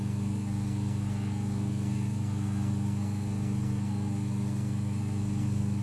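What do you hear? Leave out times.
Vacuum pump of an FA11 OCA laminating machine running with a steady hum, pulling a vacuum in the laminating chamber during its vacuum stage.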